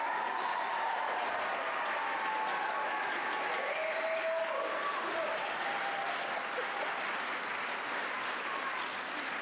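Audience applauding, with a few voices calling out over it, the clapping easing off near the end.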